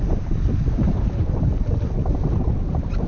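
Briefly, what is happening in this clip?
Wind buffeting the microphone on an open fishing boat: a steady, loud low rumble with a few faint ticks above it.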